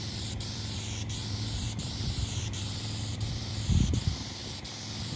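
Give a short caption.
Asphalt sealcoat spray rig running: a steady engine drone from the pump unit.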